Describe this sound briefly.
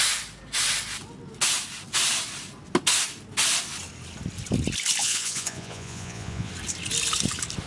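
Raw rice being winnowed in a flat bamboo tray.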